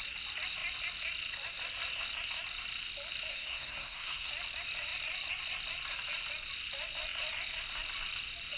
顏氏牧場, 桃米里, Taiwan - Frogs chirping and Insect sounds
Frog sounds, Insect sounds